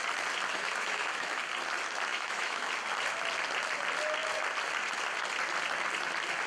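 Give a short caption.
Audience applauding steadily for a curtain call, with a few voices calling out over the clapping.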